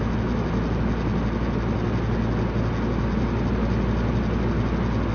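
Four-blade ceiling fan running steadily: a faint, even whoosh of air over a low hum.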